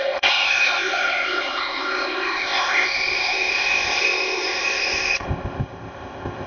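Compact trim router with a bearing-guided flush-trim bit running along a plywood edge: a high whine whose pitch sags about half a second in, then climbs back over the next few seconds. It cuts off suddenly near the end, leaving a quieter rough noise.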